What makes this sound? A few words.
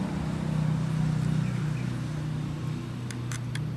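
engine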